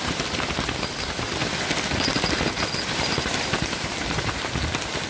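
Strong, gusty wind buffeting the microphone: a loud, dense crackling noise with low thumps from the gusts.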